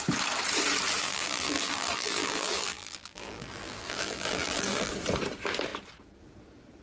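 Tissue paper crinkling and rustling as it is folded back inside a cardboard box, then after a short lull a second burst of rustling from the packing as the wrapped parcel is lifted out, stopping about two-thirds of the way through.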